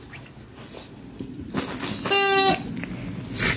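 Squeaker in a plush dog toy giving one short, steady-pitched squeak about halfway through. Soft scuffling comes before it, and there is a short breathy puff near the end.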